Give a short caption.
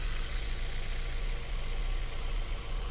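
Honda S2000's 2.2-litre inline-four idling steadily, heard from just above the open engine bay.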